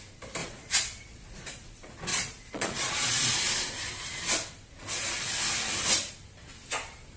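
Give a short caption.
Irregular bursts of hissing, most short and sharp.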